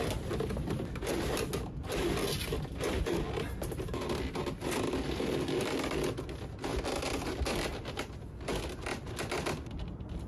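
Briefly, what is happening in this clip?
Handling noise from heavy electrical cable being pulled and worked into place.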